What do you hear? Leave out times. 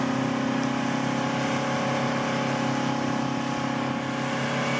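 Heavy truck engines running steadily at high speed to drive the water-cannon pumps, under a continuous hiss of the water jets spraying.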